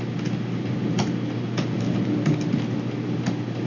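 Typing on a computer keyboard: irregular, scattered keystroke clicks, over a steady low background hum.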